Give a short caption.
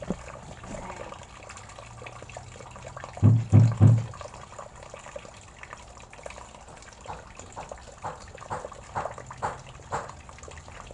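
Water trickling and dripping in an aquarium, with many small splashes and ticks.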